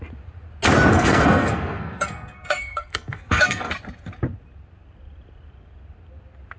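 A quick double tap from a semi-automatic 12-gauge shotgun: two shots less than half a second apart about half a second in, with a long fading echo. Several sharp clanks and knocks follow over the next few seconds as the close-range steel target is hit and knocked down.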